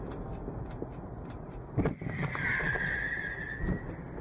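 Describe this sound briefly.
Fireworks going off: rapid crackling pops and repeated low booming bursts.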